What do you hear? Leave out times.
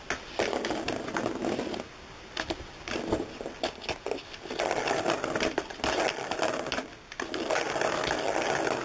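Cat scratching and pawing at a corrugated cardboard scratch pad set in a plastic ball-track toy. A few light clicks come first.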